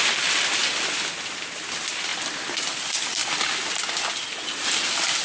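Leaves and stems rustling and snapping as a mountain gorilla handles the vegetation it sits in, with a few sharp cracks around the middle; a bird calls in the forest as well.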